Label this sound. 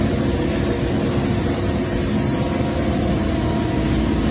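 machinery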